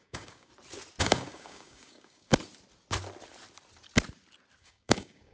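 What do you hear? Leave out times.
Latex confetti balloons bursting one after another.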